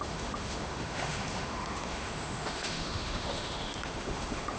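Brown bear bathing in a pond: gentle water sloshing and dripping, with scattered small sharp splashes as it moves.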